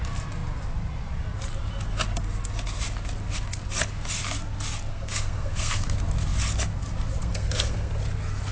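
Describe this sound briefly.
Cardboard pages and pull tabs of a pull-the-tab board book being handled.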